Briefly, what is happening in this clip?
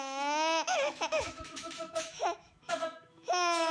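A 7-month-old baby squealing with delight.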